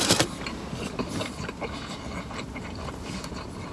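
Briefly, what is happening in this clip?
A person chewing a mouthful of curly fries close to the microphone.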